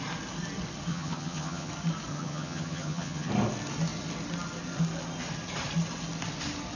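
Marinated meat sizzling on a gas yakiniku grill plate as it is turned. Under the sizzle, a low beat about once a second.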